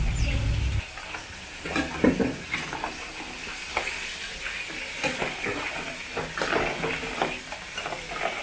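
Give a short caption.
Crab pieces in chilli sauce sizzling in a stainless-steel wok. A metal spatula scrapes and knocks against the wok again and again as they are stirred.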